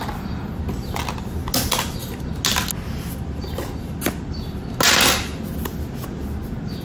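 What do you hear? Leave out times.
Hands unpacking packaging: plastic and paper crinkling and tearing, with scattered light clicks and knocks as items are handled.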